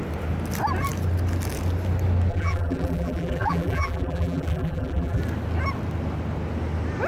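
Birds giving short honking calls, repeated every second or so and sometimes in quick pairs, over a steady low rumble.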